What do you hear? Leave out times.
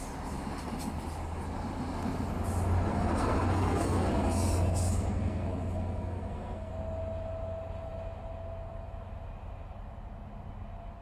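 Network Rail's yellow HST test train.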